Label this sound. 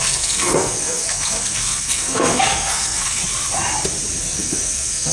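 hand tool work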